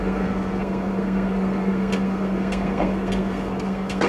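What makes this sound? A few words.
spoon and pot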